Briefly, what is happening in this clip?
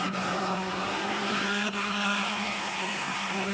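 Small two-stroke Yamaha cadet kart engines running on the track as karts pass: one steady drone.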